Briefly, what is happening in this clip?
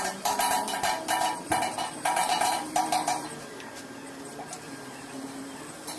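Rapid, repeated scraping and clinking of hand tools on the metal back plate of an air compressor as it is cleaned, with a metallic ring.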